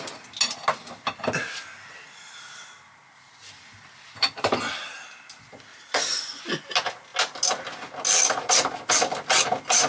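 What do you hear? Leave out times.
Ratchet spanner clicking in short runs as it tightens cable lugs onto battery terminal bolts, with heavy cables rubbing and knocking.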